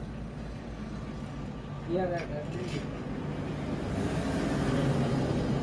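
Steady background noise, a low rumble with hiss, with a few brief voice-like sounds about two seconds in and a brief high hiss toward the end.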